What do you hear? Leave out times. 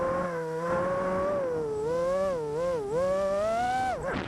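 FPV quadcopter's brushless motors whining, heard from the drone's own camera.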